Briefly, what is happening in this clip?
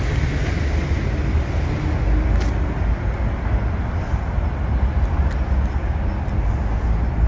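City street ambience: a steady low rumble of traffic, with no distinct events standing out.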